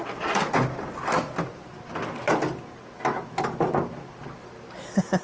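Rummaging through tools: a string of knocks and clatters over a few seconds, then two sharp clicks near the end.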